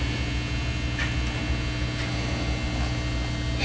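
Steady mains hum from a Fender Blues Junior tube amp with a Stratocaster's single-coil pickups plugged in, the strings not being played. A couple of faint ticks come in the middle, and a short burst of noise comes right at the end.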